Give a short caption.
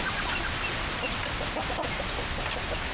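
Chickens clucking in short, scattered calls.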